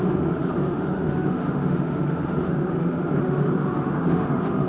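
Pit Boss pellet smoker running with a steady mechanical hum from its fan, heard close with the lid open. There are a few faint soft ticks as frog legs are set on the grate.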